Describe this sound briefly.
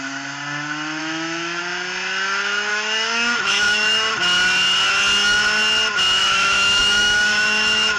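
Superkart's two-stroke engine heard onboard.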